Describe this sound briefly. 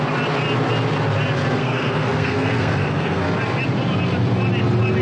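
Several dirt-track race car engines running laps around the oval, their pitch rising and falling as the cars go around and pass, over a steady bed of engine noise.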